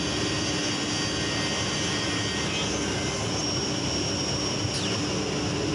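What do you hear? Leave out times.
Plywood double sizer running: its saw motors and dust extraction make a loud, steady industrial drone with a constant hum.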